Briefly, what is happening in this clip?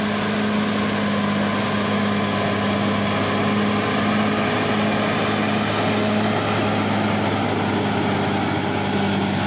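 Caterpillar D6R XL bulldozer's diesel engine running steadily under load as the dozer pushes soil with its blade.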